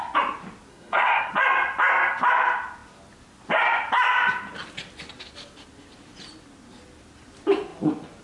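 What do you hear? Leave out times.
Cardigan Welsh Corgi puppy play-barking in short, sharp barks, in quick strings with brief pauses.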